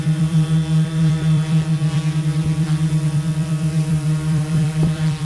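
Tarot Iron Man 650 quadcopter's Turnigy Multistar brushless motors and propellers, heard from the onboard camera, holding a hover. A steady, loud hum that wavers in a fast, even pulse, with a few faint clicks.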